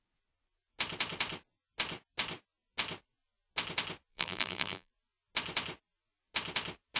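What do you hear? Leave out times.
Computer keyboard typing.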